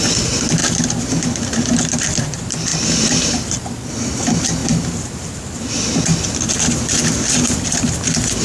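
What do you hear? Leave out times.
Small hand ratchet clicking in quick runs as its socket is worked back and forth on a fastener, with light metallic taps and rattles of tools against the engine.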